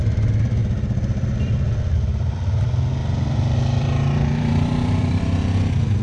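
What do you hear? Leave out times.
Motorcycle engine running steadily while riding, heard from the rider's position with wind rush.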